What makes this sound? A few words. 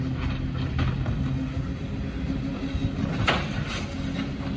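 garbage truck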